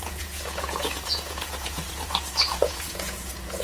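Hands rubbing coarse salt into a raw octopus in a plastic colander, making scattered small squishes and gritty scrapes, the salt scrub that cleans the slime off the octopus. A steady low hum runs underneath.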